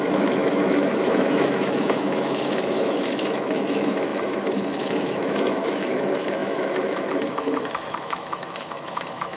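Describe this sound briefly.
Small MN-80 lathe running steadily while a parting tool cuts into a 50 mm brass bar, parting off a blank: an even machine hum with faint irregular ticks from the cut.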